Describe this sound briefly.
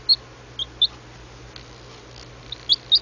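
Domestic chick a few weeks old peeping: many short, high peeps in quick runs.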